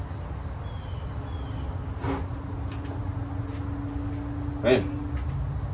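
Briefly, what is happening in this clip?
Steady high-pitched chirring of insects.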